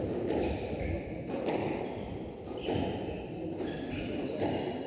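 Squash rally: the ball cracks off rackets and thuds against the court walls in a quick run of sharp impacts, about two a second.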